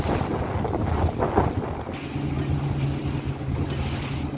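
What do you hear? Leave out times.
Wind buffeting the microphone and sea water rushing and slapping around a rigid inflatable boat under way on choppy water.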